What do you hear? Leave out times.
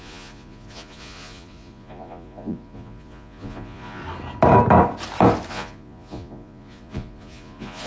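Aluminium foil parcel crinkling and rustling as it is handled with a cloth towel and lifted out of a ceramic baking dish, with light knocks against the dish.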